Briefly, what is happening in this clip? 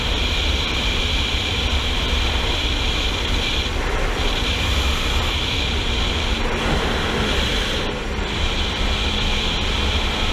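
Sport motorcycle running at high, steady speed: a steady engine tone under heavy wind rush on the camera microphone.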